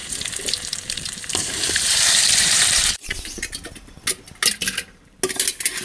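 Fish pieces deep-frying in oil in a wide aluminium pan, a steady hissing sizzle that swells slightly and cuts off abruptly about two and a half seconds in. It is followed by a louder sound that fades away over about two seconds, then a few light clicks near the end.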